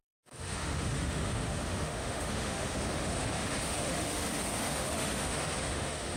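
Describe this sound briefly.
Small waves breaking and washing up onto a sandy beach in a steady rush of surf.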